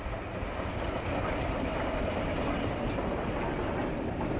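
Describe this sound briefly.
Steam-hauled passenger train passing: LMS Jubilee Class locomotive 45699 'Galatea' and its rake of coaches rolling by, a continuous steady rumble with wheel clatter over the rails.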